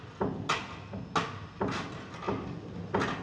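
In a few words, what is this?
knocking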